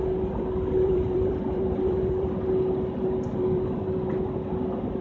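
Steady road and engine noise inside a work truck's cab at highway speed, with a constant low hum.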